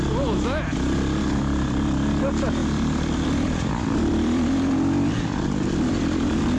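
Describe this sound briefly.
Dirt bike engine revving up and down under throttle on a steep off-road climb, picked up loud and close by the rider's camera.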